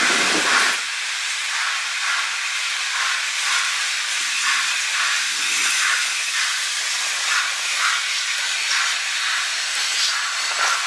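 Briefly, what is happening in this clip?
LNER A4 three-cylinder Pacific steam locomotive No. 60009 Union of South Africa passing close by, with a loud hiss of steam over a quick run of beats.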